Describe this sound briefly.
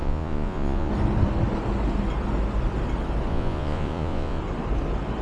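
Steady low rumble of motor traffic, with a faint engine hum.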